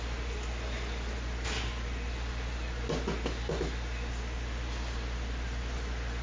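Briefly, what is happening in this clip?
A steady low hum.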